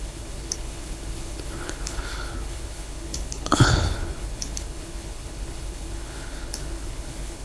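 A few faint computer mouse clicks over a steady low hum of room tone, with one sigh about four seconds in.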